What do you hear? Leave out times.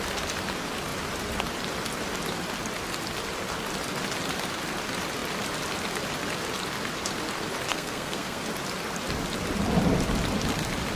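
Steady rain falling, with low rolls of thunder.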